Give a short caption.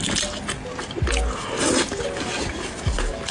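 Shells of braised fertilized duck eggs (活珠子) cracking and being peeled by plastic-gloved fingers, wet from the broth: scattered crackles and sticky clicks, with a few soft low thumps.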